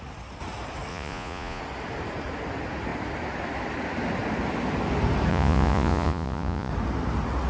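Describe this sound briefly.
City street traffic.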